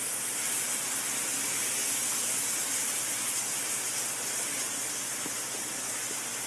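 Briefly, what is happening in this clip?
Steady rushing hiss of air from a running tower fan, even and unbroken throughout.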